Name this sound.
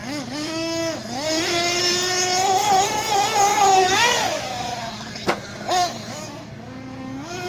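RC nitro engine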